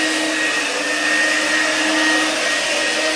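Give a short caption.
Portable fogging machine running steadily, its motor and blower giving a constant hum with an airy hiss as it sprays pesticide fog.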